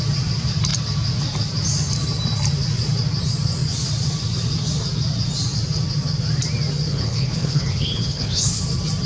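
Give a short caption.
Outdoor ambience: a steady high pulsing insect drone with short high chirps scattered through, some sliding upward, over a low steady rumble.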